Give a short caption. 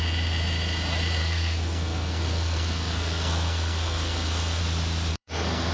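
Sportfishing boat's engines running steadily under way, a loud low drone over the rush of the churning wake.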